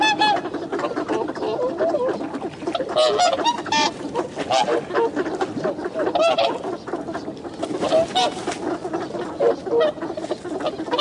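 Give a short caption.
Whooper swans calling.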